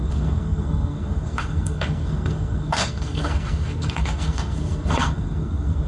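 A small paperboard product box being opened and handled, with its sponge taken out: scattered clicks and rustles of card and wrapping, the loudest a sharp snap about two and a half seconds in and another near the end.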